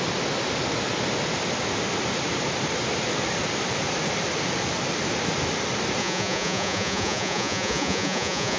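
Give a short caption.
Flash flood: a muddy debris flow of floodwater and stones rushing down a mountain river, a steady noise without a break.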